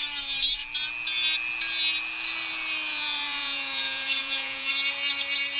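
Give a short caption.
Dremel rotary tool running at high speed, grinding away the plastic ring of a stock speaker bracket. A steady high whine over a gritty grinding noise, wavering slightly in pitch as the bit bites into the plastic.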